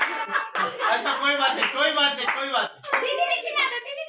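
Hand clapping mixed with several children's voices talking over one another.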